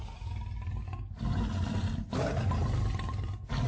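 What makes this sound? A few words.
lion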